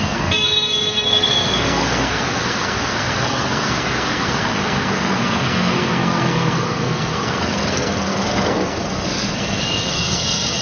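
Steady city road traffic noise. Vehicle horns honk briefly about half a second in, and again for a couple of seconds near the end.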